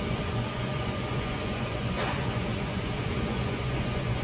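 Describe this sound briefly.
Biesse Skill 1536 GFT CNC router machining a panel, its spindle cutting through the board: a steady mechanical noise with a low hum underneath.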